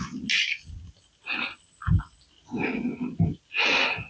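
A run of short, irregular handling sounds as a stainless steel syringe is picked up and dipped into a plastic bottle of hydraulic fluid to draw oil, with a brief hiss about half a second in.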